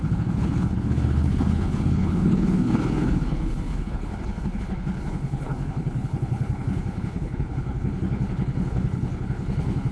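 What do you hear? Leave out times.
Ducati Multistrada's V-twin engine running at low speed.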